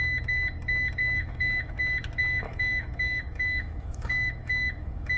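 EG4 6000EX-48HV inverter's front-panel keypad beeping at each button press as its settings menu is scrolled: short, identical beeps about three a second, a brief pause a little over three and a half seconds in, then a few more. A steady low hum lies underneath.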